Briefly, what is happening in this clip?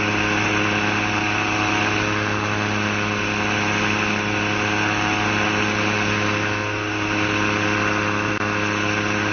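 Subaru EA-81 flat-four engine of a gyrocopter, driving a Warp Drive pusher propeller through an NSI reduction gearbox, running steadily at climb power. Its pitch holds even throughout.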